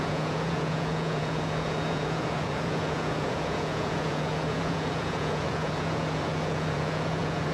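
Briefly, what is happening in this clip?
Steady mechanical hum and rushing noise of rail-workshop machinery, with a low steady tone.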